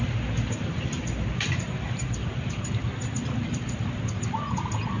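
Outdoor ambience: a steady high-pitched whine over a low rumble, with one faint tap about one and a half seconds in and a short warbling bird call near the end.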